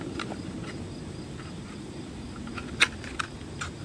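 Small clicks and taps of a handheld phone being handled and pulled apart, with one sharp click about three seconds in. Behind them, a steady outdoor background with a faint insect buzz.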